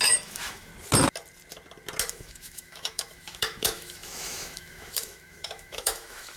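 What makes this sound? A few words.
hammer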